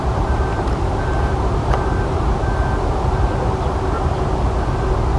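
Steady low outdoor rumble of distant background noise, with a faint high beep repeating evenly a little faster than once a second. No crane calls stand out.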